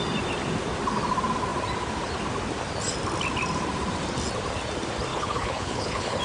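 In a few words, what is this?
animal call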